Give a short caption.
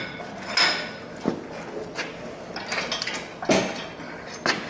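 Irregular metal clanks and knocks as the heavy cast-iron front bolster of a Case 830 tractor is shifted on a floor jack and worked into place against the engine block.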